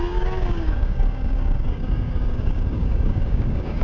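Kawasaki Ninja sport bike's engine pulling up in revs, then dropping away as the throttle is closed about a second in. After that a steady low rumble of wind and road noise while the bike rolls on.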